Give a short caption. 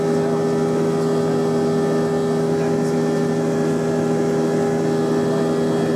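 Airbus A321 cabin during the climb after takeoff: the steady drone of its IAE V2500 turbofans, several tones held at a constant pitch over an even rush of air.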